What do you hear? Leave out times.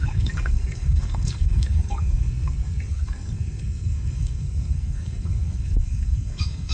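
Water trickling and dripping from a wet cast net as it is lifted and gathered by hand in waist-deep stream water.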